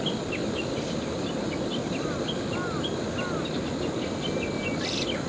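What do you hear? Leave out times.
Steady rushing of a flowing river, with scattered short songbird chirps and brief whistles over it throughout.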